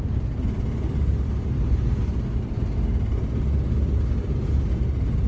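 Daimler Fleetline double-decker bus's diesel engine running with a steady low rumble, heard from inside the bus.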